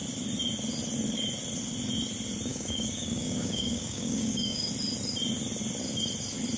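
Crickets chirping at night, one giving a short high chirp about once a second while others trill in short pulsed bursts, over a faint low steady murmur.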